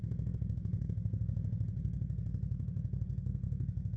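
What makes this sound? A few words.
ATV engine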